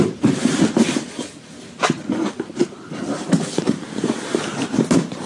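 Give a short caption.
Hands handling a cardboard shipping box: irregular taps, scrapes and brief rustles.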